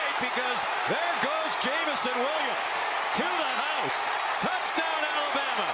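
Football TV broadcast audio: a commentator's voice, mostly not made out, over steady, dense stadium crowd noise. It ends with an abrupt cut.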